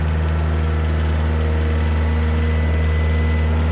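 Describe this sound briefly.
Compact tractor's diesel engine running steadily.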